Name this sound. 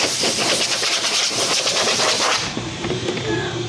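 air hiss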